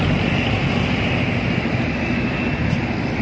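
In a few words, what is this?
bus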